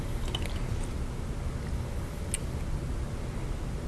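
Steady low room rumble with quiet handling sounds as a trumpet is lifted into playing position, and a single short click about two and a half seconds in.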